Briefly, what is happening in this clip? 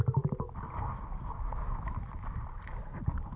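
Underwater sound picked up by a camera in its waterproof housing during a free dive in moving river water.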